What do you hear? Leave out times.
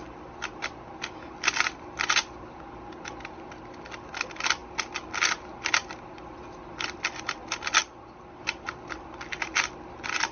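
Plastic speedcube being turned fast by hand: rapid clicking and clacking of its layers.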